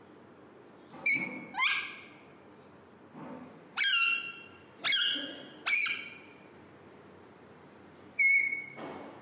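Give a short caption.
Alexandrine parakeet giving short, sharp calls about a dozen times at irregular intervals.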